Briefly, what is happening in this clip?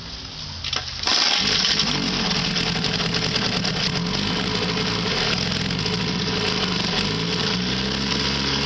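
1959 Kiekhaefer Mercury Mark 6A two-cylinder two-stroke outboard running in a test barrel on three-year-old fuel.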